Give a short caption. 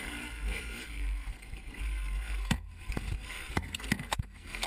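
Dirt bike engine revving up and down as the bike is ridden over a rough trail, with frequent knocks and rattles from the bike and a steady low wind rumble on the microphone.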